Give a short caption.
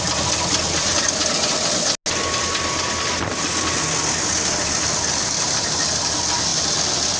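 Tractor-powered wheat thresher running steadily at full work: the engine's low drone under the loud, even rush of the threshing drum and fan.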